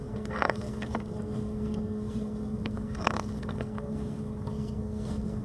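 A steady low hum runs under two short rustles of paper, just under a second in and again a little after three seconds, as a hand moves over the pages of a hardcover book.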